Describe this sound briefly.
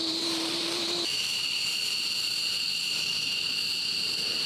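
F-15E Strike Eagle's twin jet engines running on the ground, a loud steady high-pitched turbine whine over engine rush. The sound shifts abruptly several times.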